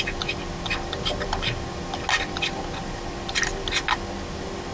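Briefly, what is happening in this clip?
Computer mouse button clicking at uneven intervals, pressed and released to drag and drop items, over a steady background hum.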